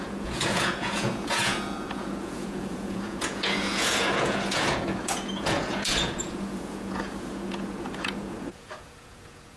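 Metal baking sheet being pulled out of an electric oven on its wire rack and lifted out with an oven mitt: a run of scrapes, clinks and knocks over a steady low hum. The hum and handling stop about eight and a half seconds in.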